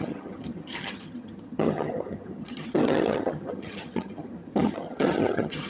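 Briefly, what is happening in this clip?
Aerial fireworks bursting.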